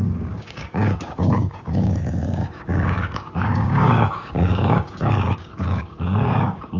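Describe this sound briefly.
Keeshond growling in rapid, irregular short bursts while play-wrestling with a cat, mouthing at it; a play growl, not aggression.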